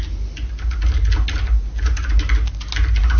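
Typing on a computer keyboard: a quick, irregular run of keystrokes, over a steady low hum.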